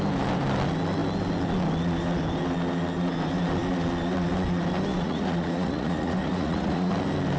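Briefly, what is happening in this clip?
Four brushless motors (Multistar 2212 920kv) spinning 10x4.5 propellers on a 450-size quadcopter in flight, heard from a camera on its frame: a loud, steady buzzing hum whose pitch wavers up and down as the motor speeds change, over a constant rush of noise.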